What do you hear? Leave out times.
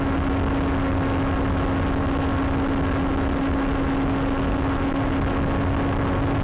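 AXN Floater Jet RC plane's electric motor and propeller running steadily in flight, a constant-pitch drone heard through the onboard camera, over loud wind rush across the airframe.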